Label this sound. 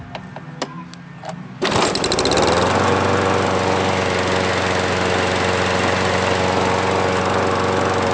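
lawn mower engine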